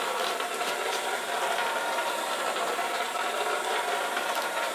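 Small DC drive motors of a two-wheeled robot car kit running steadily as it drives round and round in circles, left on because no stop command could be found.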